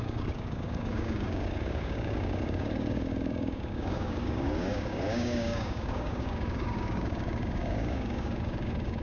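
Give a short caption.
Enduro dirt bike engine under way on a forest trail, revving up and down as the throttle is opened and closed.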